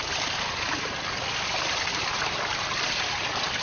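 Water pouring and splashing steadily over the metal paddles of a homemade waterwheel, its water fed round by a pump.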